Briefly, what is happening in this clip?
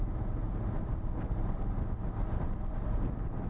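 Steady, loud drone of a vehicle driving at road speed, heard from inside the cab: low engine and exhaust hum with road noise.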